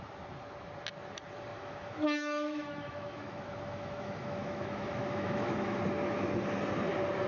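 Renfe FEVE Costa Verde Express train approaching on the metre-gauge line: one short horn blast about two seconds in, then the rumble of the train growing steadily louder as it comes close.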